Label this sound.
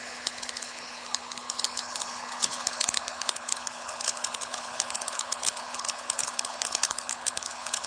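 coffee beans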